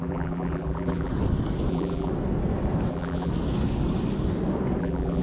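Steady wind noise buffeting the microphone, with water lapping.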